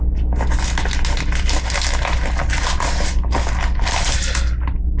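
Plastic bags and paper packets crinkling and rustling irregularly as hands rummage through the contents of a nylon first aid kit pouch.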